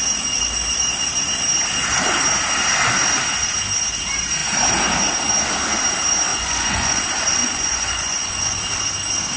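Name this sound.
waves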